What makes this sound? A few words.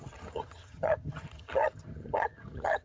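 dog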